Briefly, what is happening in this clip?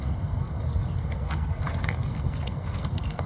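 Young raccoons foraging and eating in dry leaf litter: scattered small clicks, crackles and rustles.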